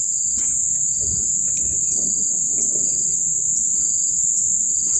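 Steady, high-pitched drone of insects, with a low rustle and a few faint clicks underneath.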